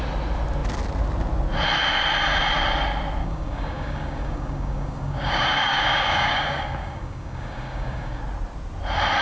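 A man breathing slowly and audibly while holding a seated yoga forward fold: three long breaths a few seconds apart, each lasting about a second and a half.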